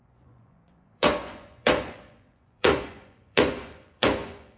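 Short-handled hammer striking the old steel of a stairway six times, each blow a sharp metallic clang with a short ringing tail. The blows are meant to knock the old stair post and stringer loose.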